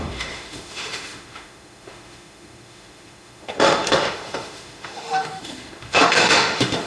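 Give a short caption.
Aluminium extrusions and a plastic jig being handled and pushed together on a stone countertop.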